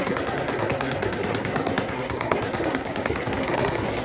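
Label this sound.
machine gun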